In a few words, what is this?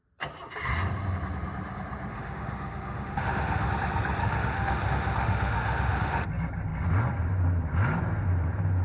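car engine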